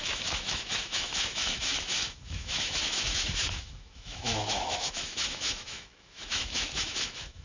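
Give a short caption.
Fishing reel being wound in fast, rapid runs of clicks with short pauses, as a hooked small black bass is brought up from deep water.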